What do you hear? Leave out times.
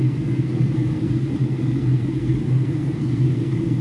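Steady cabin drone of a Boeing 757-300 in flight on approach: engine and airflow noise heard from inside the cabin, low and even, with a faint steady high tone above it.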